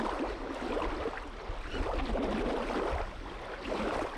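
Small waves lapping and washing on a sandy shore in irregular surges, over a steady low rumble of wind on the microphone.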